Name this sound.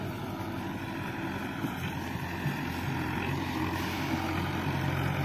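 tractor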